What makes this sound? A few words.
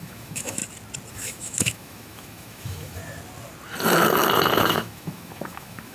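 tea slurping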